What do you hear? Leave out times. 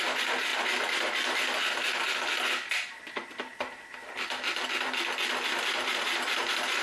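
Manual pull-cord food chopper worked over and over, a fast rattling whir of its blades mincing onion and garlic.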